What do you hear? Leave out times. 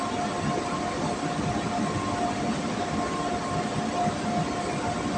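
Steady machine noise, an even rumble and hiss with a constant tone running through it.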